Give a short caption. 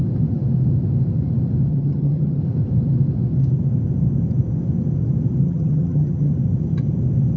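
Airbus A350 cabin noise during the climb after takeoff: a steady low rumble of the Rolls-Royce Trent XWB engines and the rushing air, heard from a seat over the wing.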